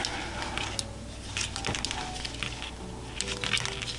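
Knitting needles clicking faintly and irregularly a few times as stitches are worked, with soft rustling of bulky yarn.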